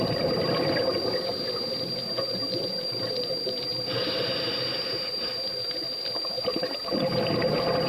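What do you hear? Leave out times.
Scuba diver's breathing heard underwater.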